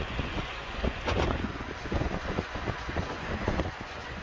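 Wind gusting and buffeting on the microphone aboard a moving Matterhorn Gotthard Bahn narrow-gauge train, over the low rumble of the train running.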